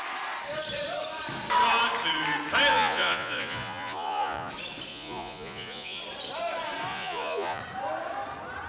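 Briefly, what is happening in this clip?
Basketball game sounds in an echoing gym: a ball bouncing on the court, short high squeaks and indistinct voices.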